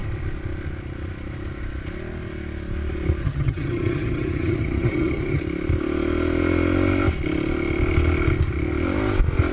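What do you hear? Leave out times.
Dirt bike engine running under load, its revs rising and falling as it rides a rocky trail, with clattering and scraping from the bike and stones.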